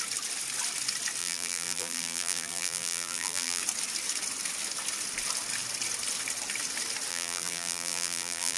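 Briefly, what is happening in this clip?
Water flowing in a steady, unbroken hiss.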